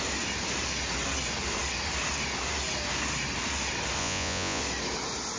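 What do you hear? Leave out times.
A TGV Duplex double-deck high-speed train passing through a station at speed without stopping.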